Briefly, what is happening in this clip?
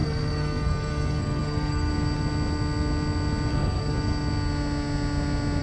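Brushless electric motor and propeller of an RC flying wing whining steadily in flight, heard from the onboard camera with wind rushing over it. The pitch shifts slightly a few times as the throttle changes.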